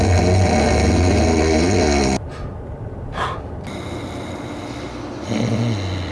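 A man snoring loudly, a rough low rasp that stops suddenly about two seconds in, followed by a quieter steady background noise.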